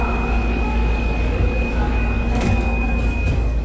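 Manila MRT Line 3 train car: a steady low rumble with a continuous high-pitched beep over it, which cuts off abruptly near the end.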